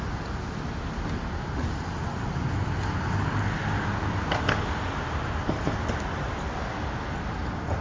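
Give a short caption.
City street traffic: cars driving past on a busy multi-lane street, a steady wash of engine and tyre noise.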